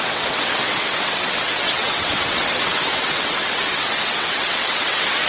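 Small waves breaking on a sandy beach, heard as a steady wash of surf.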